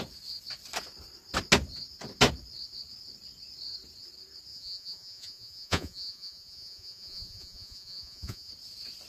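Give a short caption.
A steady, high chorus of insects trilling, with scattered light clicks and knocks throughout.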